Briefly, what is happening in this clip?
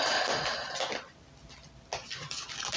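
A tarot deck being shuffled by hand.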